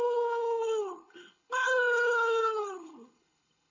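A man's voice imitating a dog's howl: two long, high howls, each held steady and then falling off, the first ending about a second in and the second ending past the three-second mark.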